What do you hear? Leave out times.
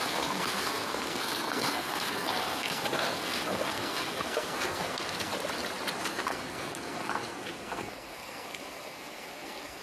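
Rushing water of a shallow mountain river, with feet splashing through it as someone wades across.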